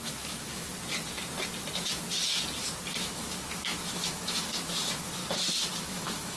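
A sheet of origami paper being folded by hand: soft irregular crinkles and taps as creases are pressed flat, with two louder paper rustles, about two seconds in and about five seconds in.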